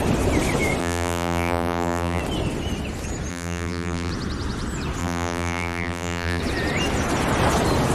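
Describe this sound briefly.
Nature ambience as a background bed: several birds chirping and trilling over a steady rushing noise that swells and eases.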